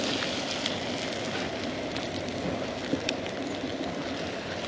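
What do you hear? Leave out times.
Scrambled eggs sizzling and crackling in a non-stick frying pan over a gas cartridge stove as a spatula stirs them.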